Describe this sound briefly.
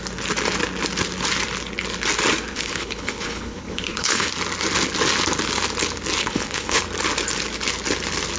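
Plastic zip-top bag of frozen yogurt starter crinkling and rustling as it is handled and opened by hand.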